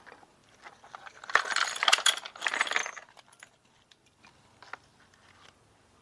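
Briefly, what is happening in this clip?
Small loose metal motorcycle engine parts (gears, bolts, bearings) clinking and clattering as they are picked up and sorted by hand. There are scattered single clinks.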